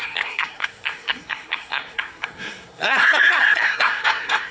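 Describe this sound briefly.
A man's hearty laughter.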